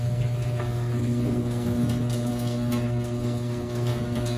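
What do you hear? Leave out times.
Electric garage door opener motor running with a steady hum as it raises a sectional garage door on its rail, with scattered light clicks and rattles from the door moving in its tracks. The door is balanced by a newly replaced spring.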